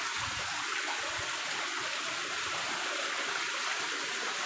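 Small waterfall: a steady, even sound of falling water.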